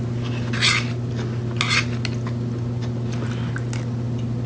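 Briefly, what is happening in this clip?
Close-up chewing sounds.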